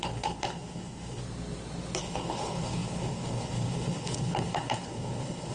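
A spatula knocking against a pan and bowl while broccoli is scraped into a skillet: five quick taps at the start, another about one and a half seconds in and a cluster of three near five seconds. A steady low hum runs underneath.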